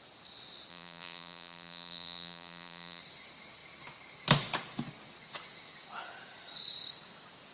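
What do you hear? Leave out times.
Insects chirring faintly in woodland, a steady high thin pulsing note.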